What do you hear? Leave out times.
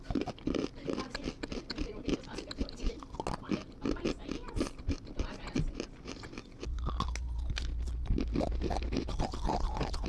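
Close-miked crunching and chewing of hard chalky chunks of eating clay and chalk, a dense run of sharp crunches and bites at the lips.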